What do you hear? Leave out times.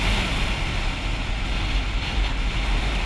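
Motorcycle on the road: the engine note dips and comes back up.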